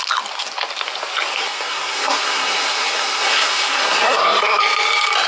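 Sharp knocks and clicks, then a longer, denser scraping noise with a faint squeal about four seconds in, from a china plate of wet cement mush and small brick pieces being worked by hand.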